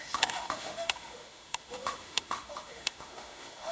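Sharp, irregular clicks and taps as a Belgian Shepherd puppy's claws and its ball hit a hard tiled floor while it scrambles about playing.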